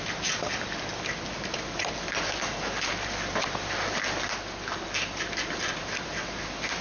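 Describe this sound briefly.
Woodchuck chewing a treat held to its mouth.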